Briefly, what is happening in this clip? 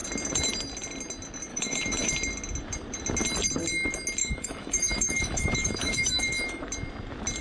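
Continuous rattling and crunching of movement along a dirt trail.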